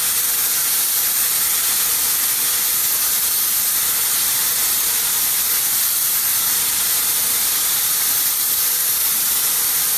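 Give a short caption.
Compressed-air spray gun hissing steadily as it lays on a coat of metallic paint.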